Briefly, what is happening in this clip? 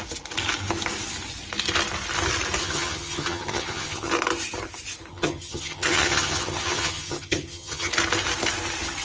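Homemade calcium carbonate gym chalk blocks squeezed and crumbled in bare hands.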